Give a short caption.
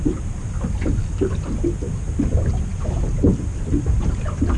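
Wind rumbling on the microphone and water slapping against a small boat's hull.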